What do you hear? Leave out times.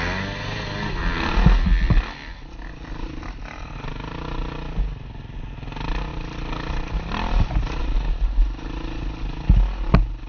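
Yamaha WR450F single-cylinder four-stroke dirt bike engine revving up and down in repeated bursts while riding a rough trail. Knocks and clatter from the bike over the ground come in among the revs.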